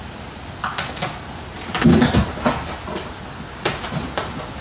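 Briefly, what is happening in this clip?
Kittens' paws and claws tapping and scrabbling on chair upholstery and the floor, a scatter of light clicks.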